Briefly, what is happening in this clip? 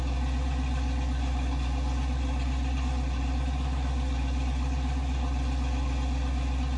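Chevrolet 350 small-block V8 in a squarebody K10 pickup idling steadily.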